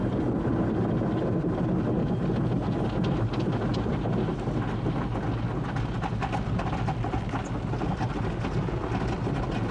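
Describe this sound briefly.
Automatic car wash heard from inside a car's cabin: a steady rush of spray and foam on the body and windshield.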